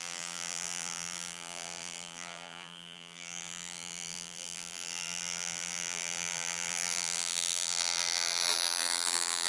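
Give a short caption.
Redcat Caldera XB 10E electric RC truck's motor whining and its tyres running on asphalt as it drives up and past.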